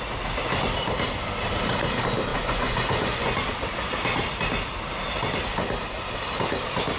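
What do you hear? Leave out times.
Container freight train wagons rolling past close by, their wheels clicking over the rail joints again and again under a steady rumble of wheel and rail noise.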